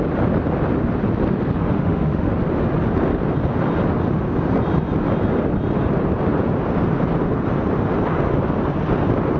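Wind buffeting the microphone of a camera riding in motorbike traffic: a loud, steady rush, with the hum of the motorbike engines mixed in underneath.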